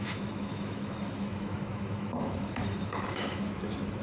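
Powdered sugar being tipped from a plastic tub into a mixing bowl: a few light knocks and clinks of kitchenware from about two seconds in, the first the loudest, over a steady low hum.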